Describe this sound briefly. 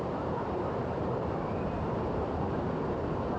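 Steady rushing of the lazy river's pumped current, the water flowing along the channel around the inner tubes.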